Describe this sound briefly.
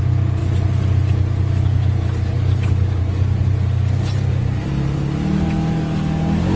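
Polaris General UTV's twin-cylinder engine running as it drives a rough dirt trail.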